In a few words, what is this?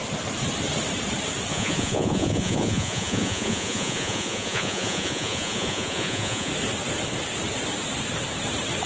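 waterfall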